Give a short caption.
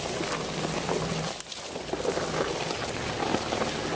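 Jeep Wrangler JK creeping along a leaf-covered trail: a low engine drone under a steady crackle of tyres rolling over dry leaves and twigs.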